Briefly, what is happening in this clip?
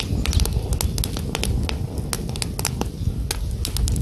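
Wood campfire crackling and popping, with many irregular sharp snaps over a steady low rumble of the burning fire.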